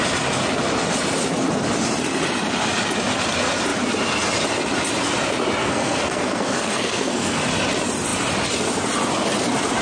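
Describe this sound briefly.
BNSF intermodal freight train rolling past with double-stack container cars and trailer flatcars: steady wheel-on-rail noise with occasional clicks.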